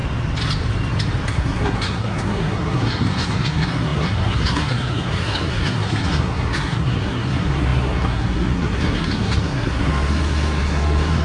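Motorbike engines and traffic make a steady low rumble, swelling slightly near the end, with scattered short clicks and rattles over it.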